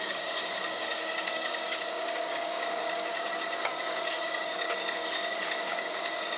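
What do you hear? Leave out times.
Gear-driven pipe threading machine (Wheeler-Rex 6590, condenser motor) running steadily: a constant motor hum with a fixed gear whine, and a few faint clicks.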